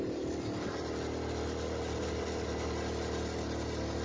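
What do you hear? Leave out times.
Motorcycle engine running steadily as the bike rides along, with wind rushing over the microphone.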